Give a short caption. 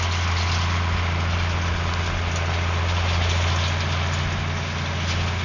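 Tractor engine running steadily as it pulls a twin-rotor grass rake across a cut silage field.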